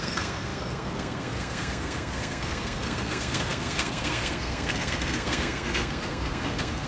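Steady low rumble of city traffic and street noise.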